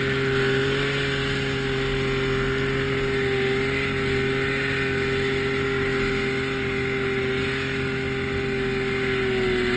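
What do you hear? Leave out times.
Snowmobile engine running at steady revs. The revs dip and waver a few times.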